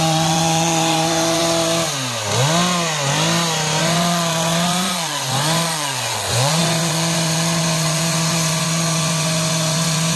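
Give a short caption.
STIHL MS 460 two-stroke chainsaw cutting into the trunk of a jackfruit tree at full throttle.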